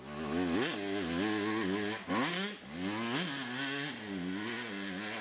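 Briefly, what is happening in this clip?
Kawasaki KX125 two-stroke single-cylinder dirt bike engine revving hard, its pitch rising and falling over and over as it is ridden up a rough hill.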